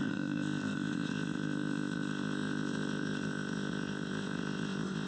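Small engine of a 1986 four-wheeler ATV idling steadily, an even rapid pulse with no revving.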